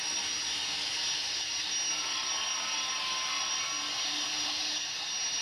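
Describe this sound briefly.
Model trains running past on the layout: a steady whir of metal wheels rolling on rail and small motors, with a thin steady high whine.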